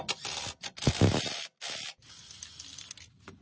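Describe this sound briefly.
Hand-tool work on a car's brake caliper.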